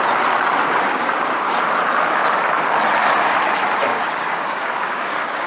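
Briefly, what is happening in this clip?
Traffic noise of a passing vehicle.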